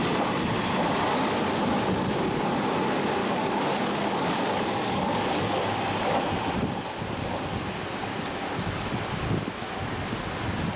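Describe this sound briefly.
Heavy rain pouring down over an elevated railway station while a Hanshin train passes through at speed.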